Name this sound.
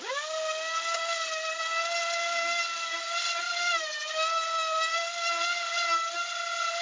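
router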